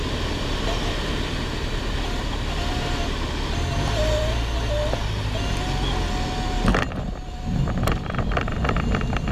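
Jodel DR1050 light aircraft landing on a grass strip: the throttled-back engine runs steadily under rushing air on the approach. About six and a half seconds in comes the touchdown, the rushing air drops away suddenly, and the undercarriage rattles and knocks over the rough grass during the rollout.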